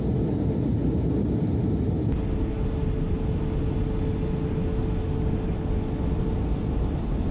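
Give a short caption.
Automatic car wash dryer blowers running, a loud steady rush of air with a hum, heard from inside the car.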